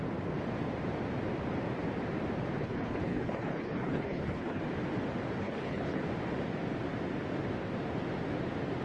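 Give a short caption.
Pacific Ocean surf breaking offshore, an even, continuous rush of waves with no single crash standing out.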